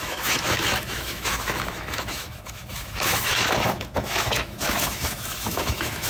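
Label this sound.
paper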